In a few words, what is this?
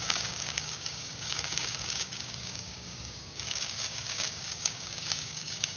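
crackling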